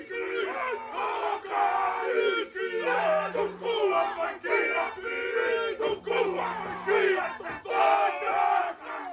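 Group of Māori men performing a haka, chanting and shouting loudly together. A low held note sounds several times beneath the voices.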